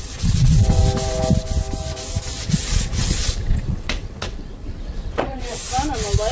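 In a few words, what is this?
sandpaper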